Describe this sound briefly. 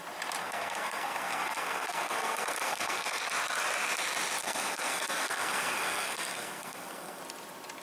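A model freight train of hopper and cement wagons rolls past at track level, its metal wheels clicking over the rail joints.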